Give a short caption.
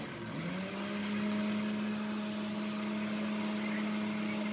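Electric mixer grinder running with whole spices being ground to garam masala in its small steel jar: a loud, steady motor whine over a noisy grinding hiss.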